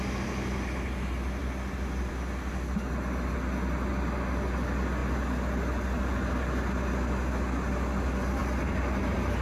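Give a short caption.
Electric commuter trains at a station platform: a steady low hum with running noise.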